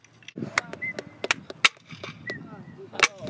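Two blocks of wood slapped together, giving several sharp, unevenly spaced claps, a pair close together near the start, then single claps.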